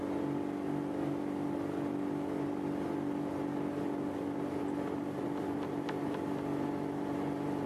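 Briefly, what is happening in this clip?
Ski boat engine running at a steady towing speed, one unchanging drone, over the rush of water and wind.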